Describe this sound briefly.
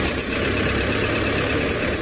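Open safari game-drive vehicle's engine running steadily as the vehicle drives slowly along a dirt track.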